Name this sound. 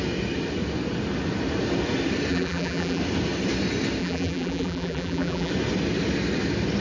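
freight train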